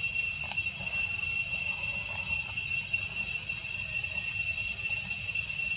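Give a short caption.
Insects droning steadily, one unbroken high-pitched tone with a fainter higher one above it, over a low rumble.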